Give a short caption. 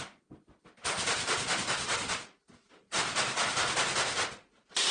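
Sped-up carpet washing.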